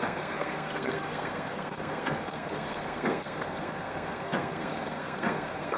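Someone eating from a plate with a fork: wet chewing and mouth sounds, with a sharp click about once a second.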